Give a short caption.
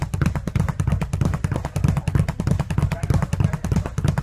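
A speed bag being punched in a fast, steady rhythm.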